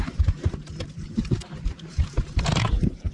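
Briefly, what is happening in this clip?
Irregular knocks and thumps of handling and movement on a fishing boat's deck.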